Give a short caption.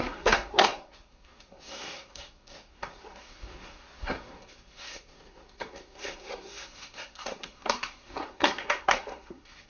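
Rummaging through rubbish: irregular rustling and crinkling of paper, cardboard and plastic, with scattered sharp knocks as things are picked up and set down.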